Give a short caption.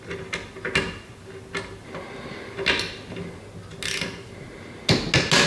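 Torque wrench with a hex bit being fitted and turned on the action screws of a Tikka T3x action in an MDT XRS chassis: irregular metallic clicks and knocks as the screws are tightened, with tool handling in between.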